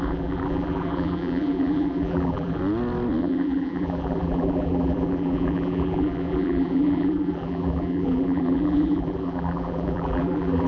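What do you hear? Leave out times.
Husqvarna motocross bike's engine revving up and down again and again as the throttle is worked around the track, with short drops where the throttle is chopped.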